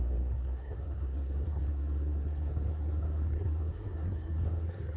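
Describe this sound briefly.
Toyota Carina being driven, heard from inside the cabin: a heavy low rumble of engine and road noise.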